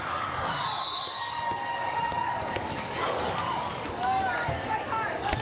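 A volleyball is struck several times in a rally with sharp slaps, the loudest near the end, over the steady babble and shouts of players and spectators echoing in a large hall. Short whistle tones sound from other courts.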